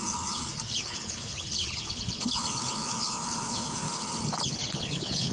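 Small songbirds chirping and singing in the background, many quick high notes throughout. Two longer, steady, lower-pitched calls stand out: one ending about half a second in, and another from about two and a half seconds in to about four and a half seconds in.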